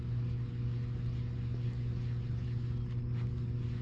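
A steady low hum with a few overtones, unchanging in level throughout.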